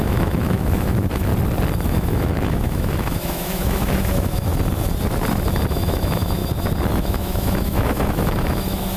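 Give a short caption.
Quadcopter drone's motors and propellers buzzing steadily, with wind buffeting the onboard camera's microphone and a faint high motor whine.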